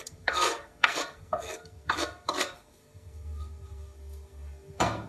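A wooden spoon scrapes chicken-and-mushroom filling out of a speckled non-stick pot, with about five quick scrapes over the first three seconds. After a quieter moment there is one more scrape or knock about five seconds in.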